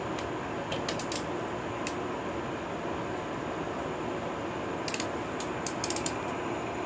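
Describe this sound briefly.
Ratchet wrench clicking in short runs on the crankshaft bolt of a Suzuki DR-Z125 engine, through the side-cover access hole, turning the engine over by hand to set it for a valve adjustment.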